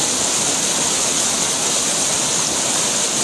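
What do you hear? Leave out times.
A small river waterfall pouring into a rock pool, with shallow water running over stones close by: a steady, even, hissing rush of water that does not change.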